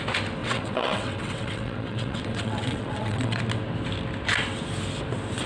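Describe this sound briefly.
Paper being folded by hand on a tabletop: soft rustling and sliding as fingers smooth it, with a few short sharp creasing presses and taps spread through, over a steady faint hum.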